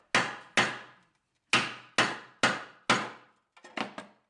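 Hammer blows on a screwdriver held against the inside of a brazed patch in an aluminum pipe, each strike clanging with a ringing tail: six hard blows, then a few lighter taps near the end. The blows are a strength test of the repair, and the patch holds.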